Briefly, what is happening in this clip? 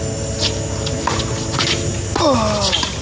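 Tennis rally on a hard court: sharp pops of racquet strings striking the ball and ball bounces.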